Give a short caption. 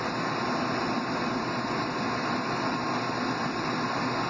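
Citizen M32 III CNC Swiss-type lathe running a machining cycle: a loud, steady machine whir with a couple of high, steady whining tones.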